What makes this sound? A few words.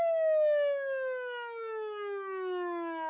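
police siren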